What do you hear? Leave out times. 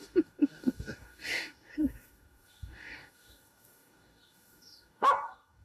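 A dog barking in short bursts.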